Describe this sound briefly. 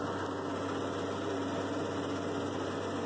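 Farm tractor engine running steadily under way, heard from inside the cab, with a constant even drone and no change in speed.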